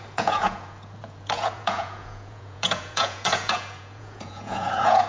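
Metal spoon scraping and knocking against a metal frying pan while stirring a thick curry sauce with chicken pieces, in irregular scrapes and taps.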